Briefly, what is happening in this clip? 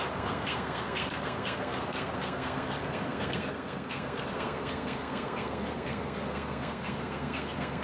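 Egg incubator running with a steady hum from its fan and motor, and many short high peeps from hatchlings over it.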